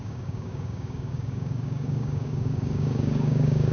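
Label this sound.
vehicle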